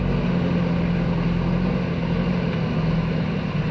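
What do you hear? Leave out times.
JCB backhoe loader's diesel engine working under load as the machine pushes soil with its front bucket.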